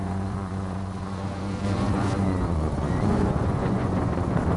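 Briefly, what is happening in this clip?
Quadcopter drone's motors and propellers buzzing as it lifts a hanging model-plane fuselage.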